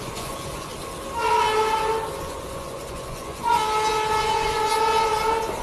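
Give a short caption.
Indian Railways passenger train rolling out of a station, heard from an open coach door, with a train horn sounding over the running noise.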